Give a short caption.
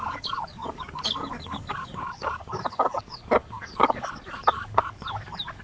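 A feeding flock of chickens and Muscovy ducks: chickens clucking, with a dense run of quick clicks and snips as bills pick at the grass and the odd short call.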